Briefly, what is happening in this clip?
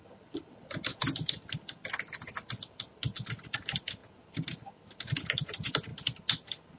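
Typing on a computer keyboard.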